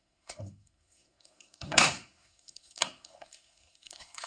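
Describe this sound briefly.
Crunchy clear slime full of beads being squeezed and kneaded by hand.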